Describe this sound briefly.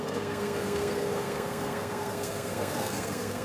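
Baader 694 meat-bone separator running steadily as it presses cod frames through its perforated drum into mince: an even mechanical hum with several held tones.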